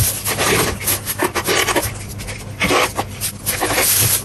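A hand rubbing flour through a plastic mesh sieve into a bowl: irregular rubbing strokes on the mesh.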